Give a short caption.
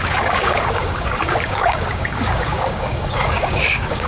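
Swimming-pool water sloshing and lapping in irregular splashes as people move through it chest-deep.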